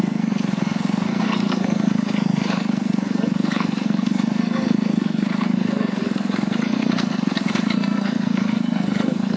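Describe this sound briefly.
Motorcycle engine running steadily under load, driving a rear-mounted rotary tiller, with irregular clatter from its iron tines and levelling blades working the soil.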